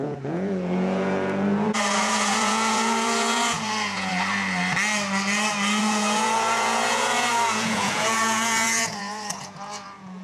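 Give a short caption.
Rally cars' small petrol engines, among them a Peugeot 106, revving hard at full throttle as they pass one after another, the pitch climbing and dropping with each gear change and lift-off.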